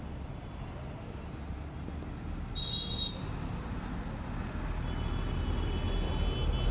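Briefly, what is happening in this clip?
Passing city traffic of motorbikes, auto-rickshaws, trucks and buses, with vehicle horns tooting.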